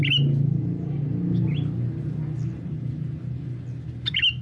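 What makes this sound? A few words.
bulbul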